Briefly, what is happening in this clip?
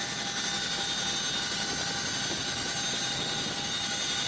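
CH-47 Chinook twin-rotor helicopter hovering with a sling load on its cargo hook, heard from inside the cabin: steady rotor and turbine engine noise with high whining tones.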